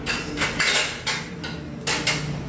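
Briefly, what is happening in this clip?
Chopsticks clicking and scraping against a porcelain rice bowl and plates while eating, a scatter of sharp clinks with a few louder clusters.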